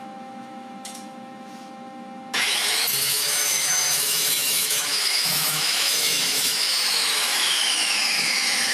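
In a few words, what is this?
power tool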